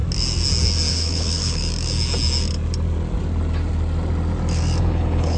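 Boat engine running with a steady low drone while a fishing reel is cranked in spells, its mechanism whirring as a hooked salmon is reeled in.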